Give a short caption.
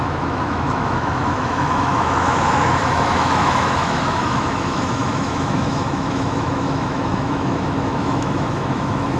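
Steady road and engine noise of a car driving at speed, heard from inside its cabin.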